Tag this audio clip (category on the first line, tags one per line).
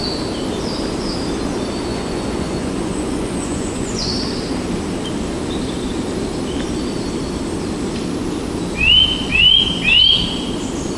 Soundscapes > Nature
alice-holt-forest
field-recording
phenological-recording
raspberry-pi
sound-installation